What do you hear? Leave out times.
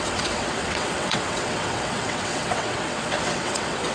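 Stainless steel watch bracelet and folding clasp clicking faintly as they are handled. There are a few sharp, irregular metal clicks.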